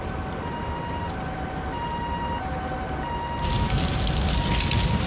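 A two-tone hi-lo siren, alternating evenly between a higher and a lower note about every two-thirds of a second, over a low rumble. About three and a half seconds in, the crackling rush of a fire joins it and becomes the louder sound.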